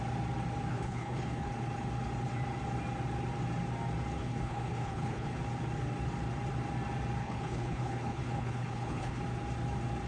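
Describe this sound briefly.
Steady hum of operating-room equipment with a constant high whine over it.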